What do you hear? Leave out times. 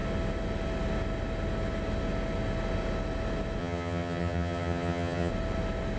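Steady aircraft cabin noise in flight: an unbroken engine drone and rushing air with a constant whine over it.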